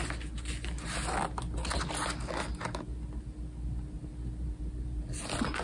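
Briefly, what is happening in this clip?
Photobook pages being turned and handled, the paper rustling and crinkling in short scattered rustles.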